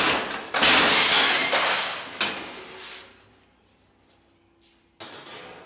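Sheet-metal guillotine shear chopping through a galvanised steel sheet: a sudden loud metallic crash as the blade comes down, with more clattering crashes over the next few seconds that die away. A single sharp knock follows about five seconds in.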